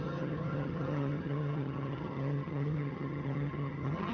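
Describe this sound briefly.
Ski-Doo Freeride snowmobile's two-stroke engine running and revving with the throttle.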